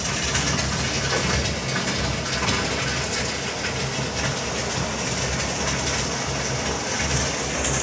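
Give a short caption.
Water running steadily from a tap.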